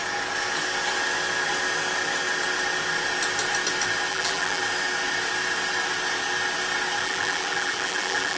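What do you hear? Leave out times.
KitchenAid Professional stand mixer running steadily, its wire whisk whipping egg whites for meringue, with an even motor whine and the whisk swishing through the froth in the steel bowl.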